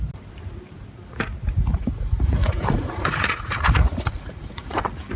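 A person walking: irregular footsteps and scuffs, starting about a second in.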